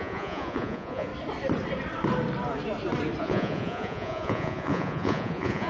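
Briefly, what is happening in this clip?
Punches and kicks landing on a handheld padded strike shield, a dull smack with each hit. There are about a dozen strikes, irregular and often in quick pairs.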